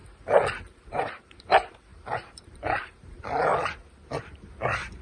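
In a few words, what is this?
puppy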